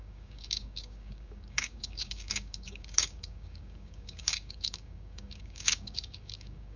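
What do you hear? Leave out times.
Bimetallic £2 coins clinking together as they are handled and passed one at a time from hand to hand.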